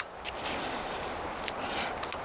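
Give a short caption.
Shotgun shells being thumbed one at a time into a semi-automatic shotgun's tube magazine through the loading port.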